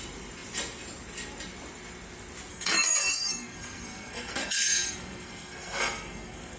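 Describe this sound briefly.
Wrench and metal fittings clinking as a motorcycle exhaust is being unbolted and fitted: scattered light metal clicks.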